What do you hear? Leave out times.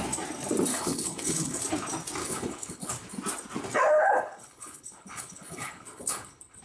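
A Bedlington terrier and another dog play-fighting: growling and scuffling on the rug.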